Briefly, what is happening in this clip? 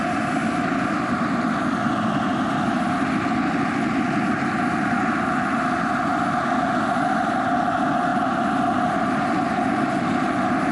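JetCat PHT3-XL model gas turbine of a large-scale RC Bell 430 helicopter running steadily, with the main rotor turning, as it hovers low and sets down. A steady high whine sits over the rotor noise.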